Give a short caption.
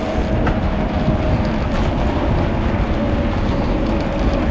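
Steady wind rush and tyre rolling noise at a handlebar-mounted action camera on a moving bicycle.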